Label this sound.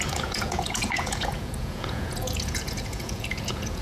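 liquid pouring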